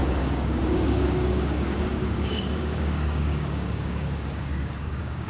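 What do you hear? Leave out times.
Road traffic: a steady engine and tyre rumble that swells as a vehicle passes mid-way, with a few short vehicle horn toots.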